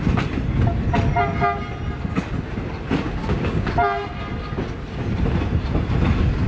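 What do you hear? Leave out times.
Indian Railways diesel locomotive horn sounding short multi-tone blasts.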